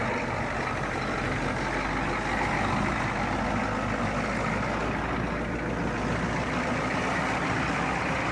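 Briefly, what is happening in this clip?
The 6.9-litre IDI V8 diesel of a 1991 Ford F-250 idling steadily after a warm start.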